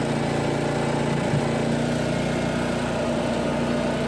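John Deere Z930M zero-turn mower's engine running steadily. The freshly rebuilt Tuff Torq hydrostatic transmissions are not making their whining noise.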